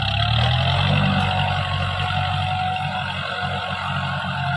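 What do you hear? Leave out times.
Kubota 45 hp 4WD tractor's diesel engine working hard under load as it hauls an overloaded trailer of potato sacks across soft field ground.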